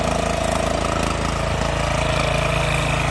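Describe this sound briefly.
Engine of a Cub Cadet CC760 ES self-propelled walk-behind mower running steadily while the mower drives across concrete.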